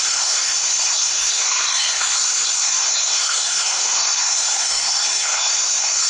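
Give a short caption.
Natural ambience: a steady high insect buzz with a faint regular pulse, with birds calling over it in several rapid trills and a few short whistles.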